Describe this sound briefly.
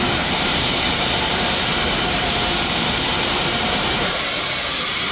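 Compressed air hissing steadily from a hand-held air lance, blowing leftover powder off the booth walls during a powder-coating colour change.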